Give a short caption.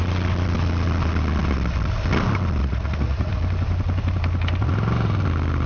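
Motorcycle engine running on the road, its pitch rising and falling with the throttle.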